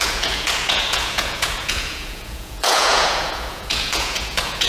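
Body percussion: a quick run of light hand pats on the thighs, about four a second, broken about three seconds in by one much louder slap.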